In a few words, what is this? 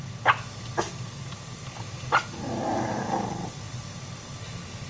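dog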